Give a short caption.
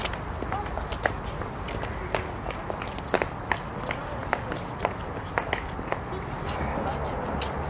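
Footsteps on paved stone: a run of sharp, irregular steps over a low steady rumble.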